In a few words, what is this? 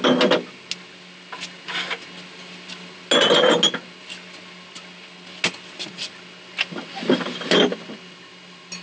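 glass bottles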